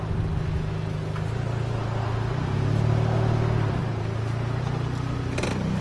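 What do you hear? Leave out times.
Mitsubishi Lancer GT's four-cylinder engine running steadily at low revs.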